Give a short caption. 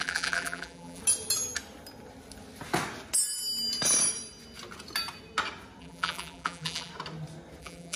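Metal hand tools clicking and clinking against a motorcycle engine's casing and parts as it is worked on with a T-handle wrench.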